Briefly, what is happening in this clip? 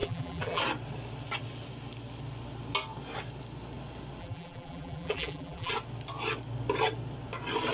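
A metal slotted spatula scraping and stirring diced onion, garlic and chili frying in oil in an aluminium pot.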